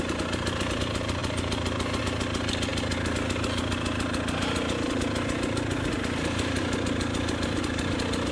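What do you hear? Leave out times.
Enduro dirt bike engine running steadily at low revs.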